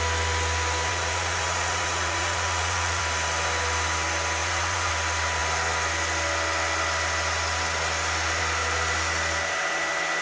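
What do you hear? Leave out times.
5-axis CNC stone router cutting marble under a water coolant spray: the spindle runs steadily with a constant whine over a dense hiss of cutting and spraying water.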